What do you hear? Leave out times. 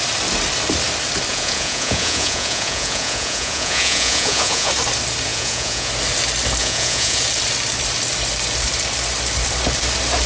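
Egg pancake sizzling steadily in oil in a nonstick frying pan. Scattered clicks and scrapes come from a slotted spatula and a wooden spatula pressing and shifting it in the pan.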